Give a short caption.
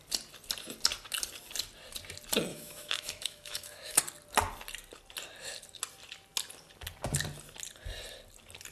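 Close-miked eating sounds: wet chewing and mouth smacks with many short clicks, and now and then a clink of dishes or cutlery.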